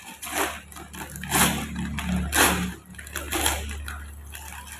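Gift wrapping paper being torn and crinkled by hand, in about four short rustling bursts roughly a second apart.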